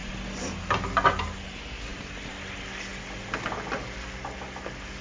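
A wooden spatula stirring and knocking against a non-stick frying pan of squid in sambal sauce, which sizzles steadily on the gas stove. A few sharp clacks come about a second in, and more around three and a half seconds.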